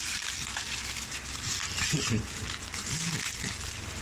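Bubble wrap around a parcel crinkling and crackling as it is squeezed and pulled at by hand and foot, with scattered sharp clicks.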